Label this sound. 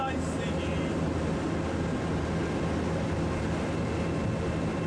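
boat engine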